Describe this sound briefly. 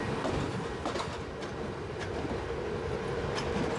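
Class 060-EA1 electric locomotive pulling a passenger train away at low speed, running past with a steady hum.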